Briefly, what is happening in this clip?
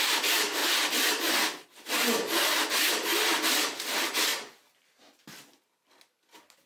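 A homemade Roubo frame saw rip-sawing back and forth through a board clamped upright in a vise, resawing it into a thinner board. The strokes are steady and rhythmic.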